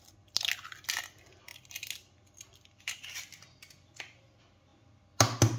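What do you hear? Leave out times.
Eggs being cracked into a ceramic bowl.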